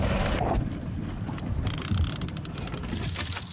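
Steady wind and boat noise on a moving boat that cuts off about half a second in, followed by a run of irregular clicks, knocks and rattles of fishing rods and gear being handled on the boat deck.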